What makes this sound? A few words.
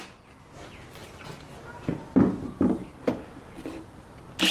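drill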